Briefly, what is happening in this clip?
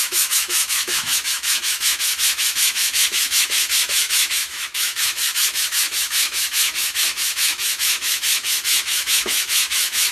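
Hand sanding of body filler on a truck dash with 80-grit sandpaper wrapped around a paint stick.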